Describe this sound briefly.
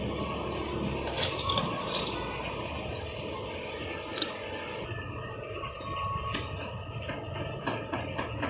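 Steady background noise of a small eatery, with a few short clinks of dishes and cutlery.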